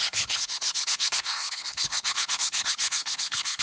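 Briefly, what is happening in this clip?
Sandpaper rubbed by hand over the painted body of a DOKU AA-1.3B air hammer: a long run of fast, even sanding strokes, preceded by a brief rustle of a plastic zip bag. After a short pause comes a row of short separate hissing strokes with brief gaps.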